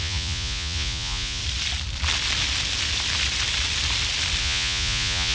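Floor fountain jets spraying up from ground nozzles and splashing back onto wet paving: a steady hiss of falling water that gets louder about two seconds in.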